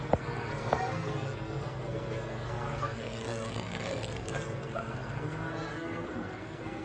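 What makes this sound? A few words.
race car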